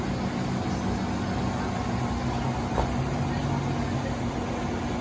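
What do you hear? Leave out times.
Amtrak Amfleet passenger coaches standing at the platform, their on-board equipment giving a steady hum with low held tones.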